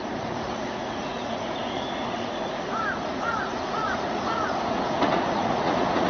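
E233-3000 series electric commuter train approaching on the rails, its running noise steadily growing louder. The first faint rail-joint clicks start in the second half.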